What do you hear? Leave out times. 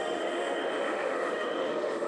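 Continuous whine from a radio-controlled scale wheel loader's electric motors and gearing as it drives and works its bucket, the pitch wavering up and down with the load.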